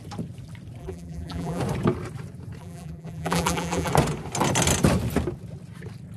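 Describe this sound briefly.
A wet rope being hauled hand over hand out of the lake over the side of a wooden boat.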